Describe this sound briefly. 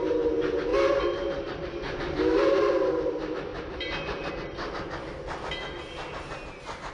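Tweetsie Railroad No. 190, a narrow-gauge steam locomotive, blowing its steam whistle, a chord of several notes, as the train pulls away.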